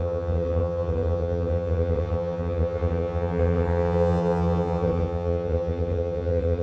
Szymanowskiego, Lidl store - locked in a compartment
recorder was locked in a smal plastic trunk of a scooter, which was parked on a store parking lot nearby AC units. they turn off for a little while and you can hear the ambience of the parking lot. later in the recording the AC units kick back on. (roland r-07 internal mics)